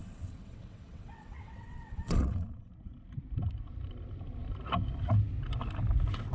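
A rooster crows briefly. About two and a half seconds in there is one sharp crack, a crossbow shot at a fish. After it come several lighter clicks and knocks from handling the crossbow and its line reel.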